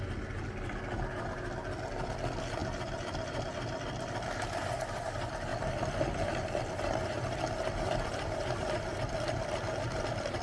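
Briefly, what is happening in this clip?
Electric meat grinder running steadily under load, forcing ice cream and wafer through its cutting plate.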